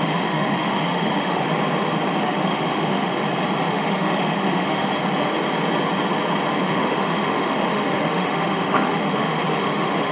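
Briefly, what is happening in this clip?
Handheld gas torch burning with a steady hiss of flame while it heats copper pipe fittings for soldering. A few sharp knocks cut in.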